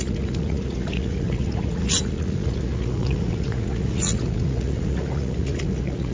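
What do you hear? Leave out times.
Steady low hum of a boat engine running, with four short, sharp clicks.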